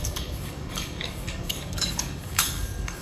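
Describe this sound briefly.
Chopsticks clicking and tapping against plates and bowls.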